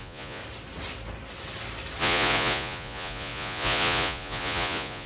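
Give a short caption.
Household handling noises.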